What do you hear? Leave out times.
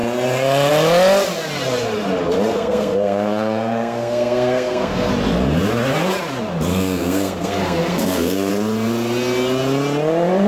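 Rally car engines accelerating hard one after another. Each engine note climbs and drops with gear changes, and sharp exhaust bangs come in among them.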